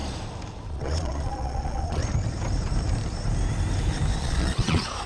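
Losi DBXL-E 1/5-scale electric RC buggy running, its brushless motor whining over a low rumble, with the whine falling in pitch near the end.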